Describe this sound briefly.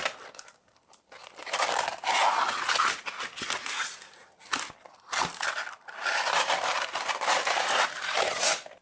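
Hand-worked scraping and rubbing on wood.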